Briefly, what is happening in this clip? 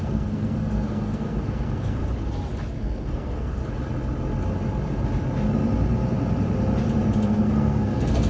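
Diesel engine of a Mercedes-Benz Citaro single-deck bus, heard from inside the saloon.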